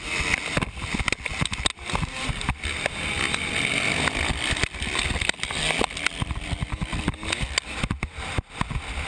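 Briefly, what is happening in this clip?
Motocross dirt bikes running under a constant rattle and buffeting from a loosely attached helmet camera, which the uploader blames for the terrible sound; engine pitch wavers faintly beneath the clatter.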